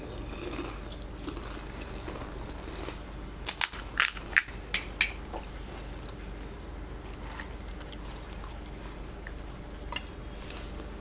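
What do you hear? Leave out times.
Crisp fried panipuri (fuchka) shells crunching as they are bitten and chewed.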